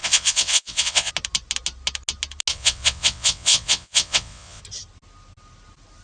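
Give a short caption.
Typing on a keyboard.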